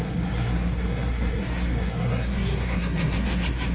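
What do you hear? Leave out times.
Steady low hum of a household appliance or electrical device in a room.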